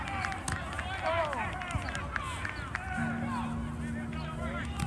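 A flock of geese honking, many short overlapping calls at once. A steady low hum joins about three seconds in.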